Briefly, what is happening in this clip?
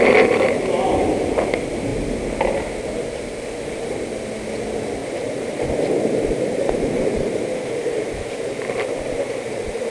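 Indistinct voices over a loud, steady rumbling noise, with a few sharp clicks scattered through.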